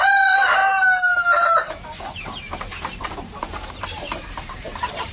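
A rooster crows once: one long held note that falls slightly and stops about two seconds in. After it, a flock of chickens keeps up a busy clucking.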